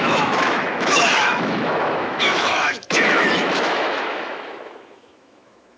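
Rapid, overlapping gunshots from several handguns, loud and nearly continuous. The firing breaks off for an instant about three seconds in, resumes, and dies away by about five seconds.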